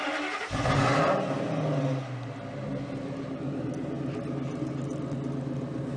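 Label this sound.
truck engine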